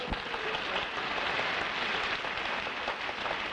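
Studio audience applauding steadily after a panelist's introduction, tapering off near the end.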